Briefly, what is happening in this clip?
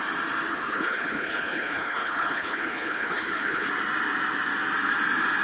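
Roedix R7 cordless air duster's small fan motor running as an inflator, blowing air through its tip into an inflatable's valve: a steady whine over rushing air.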